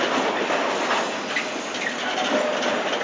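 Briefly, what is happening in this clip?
Container freight train's loaded wagons rolling past in a continuous rumble, wheels clicking over the rail joints. Brief wheel squeals come and go.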